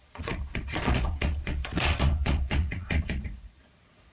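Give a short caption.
Wooden closet doors being opened by hand.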